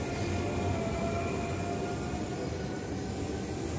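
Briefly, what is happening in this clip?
Z 24500 double-deck electric multiple unit moving off.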